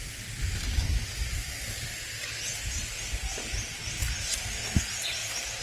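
Garden ambience: an uneven low rumble on the microphone under a steady hiss, with faint short high chirps in the second half and a single sharp click about five seconds in.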